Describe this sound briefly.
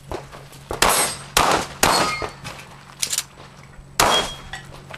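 Strings of rapid pistol shots, mixed with the ringing clang of steel target plates being hit.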